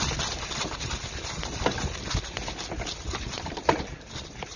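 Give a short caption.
Bicycle tyres rolling over grass and dry fallen leaves.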